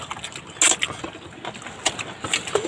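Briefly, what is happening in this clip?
Close-up eating sounds from a man eating by hand: wet chewing and lip smacks, with scattered sharp clicks as his fingers pick meat from a cooked prawn.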